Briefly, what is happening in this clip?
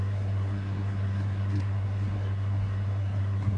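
Steady low machine hum with no change in level, with a few faint light clicks of handling over it.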